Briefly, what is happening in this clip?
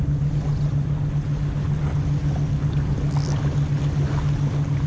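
A steady low engine drone, holding one pitch throughout, over a haze of wind and water noise.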